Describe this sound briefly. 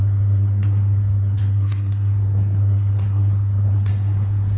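Eating by hand and chewing: a few short, sharp mouth smacks and clicks, scattered through the last two-thirds, over a loud steady low hum.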